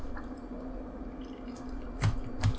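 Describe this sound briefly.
Metal fork clicking and scraping in a black plastic takeout tray while picking up food.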